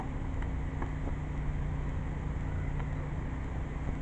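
A faint steady low hum under an even background hiss, with a couple of faint clicks.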